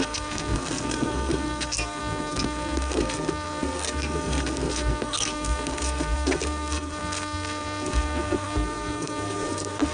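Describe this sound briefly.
Scattered small clicks, taps and rustles of hand tools and plastic packaging being handled on a desk, over a steady electrical hum.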